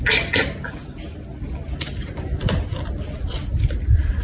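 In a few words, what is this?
page turn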